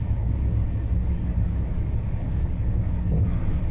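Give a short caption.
Express passenger train running at speed, a steady low rumble of wheels on rail heard from inside the coach by the window.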